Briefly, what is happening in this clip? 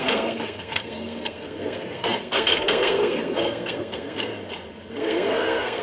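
V8 stock car engines revving up and down hard during a dirt-track race, heard on board.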